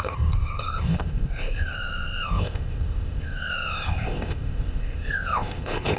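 A pack of coyotes howling and yipping together: several voices at once, wavering howls overlapped by short, falling yips.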